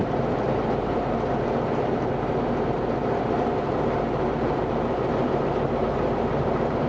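Tatra 813 Kolos's air-cooled V12 diesel running steadily as the truck drives off-road, heard from inside the cab as a loud, even rumble.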